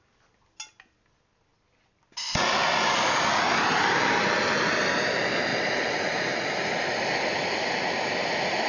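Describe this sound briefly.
Two sharp clicks.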